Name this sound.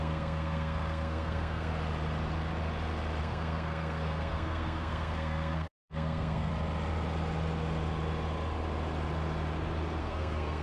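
tractor engine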